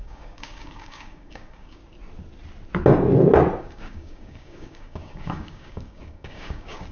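A glass flour jar being handled and set down with two hard knocks about two and a half seconds in, amid soft rustling and small knocks of hands kneading bread dough in a wooden bowl.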